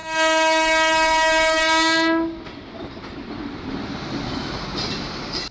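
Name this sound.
train horn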